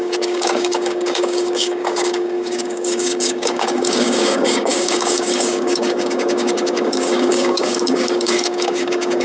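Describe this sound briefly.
Sponge and steel trowel rubbing and scraping over a fresh plaster ceiling patch.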